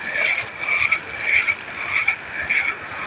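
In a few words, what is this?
fishing reel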